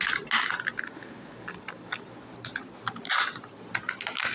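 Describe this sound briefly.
A thin clear plastic toy wrapper being crinkled and torn open by hand, in irregular rustling bursts with a few sharp clicks.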